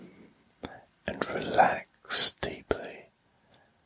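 Whispered speech only: a few soft, hushed phrases with short pauses between them.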